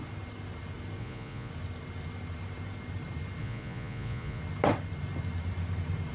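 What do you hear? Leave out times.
A silicone spatula knocking against hard soap-making gear: one sharp tap, a quick double tap soon after, and another much later, over a low steady hum.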